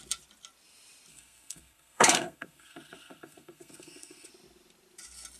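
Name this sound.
screwdriver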